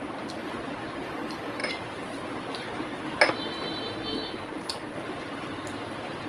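Eating by hand from a plate of rice: fingers mixing and gathering food, with a few light clinks against the plate. The sharpest clink comes about halfway through and leaves a brief high ringing.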